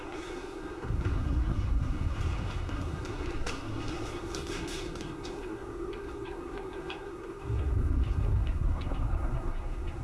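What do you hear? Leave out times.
Deep rumbling swells that rise and fade several times over a steady low hum.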